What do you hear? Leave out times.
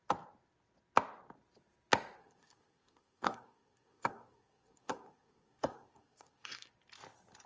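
Squishy mesh spider stress toy filled with water beads being handled and squeezed.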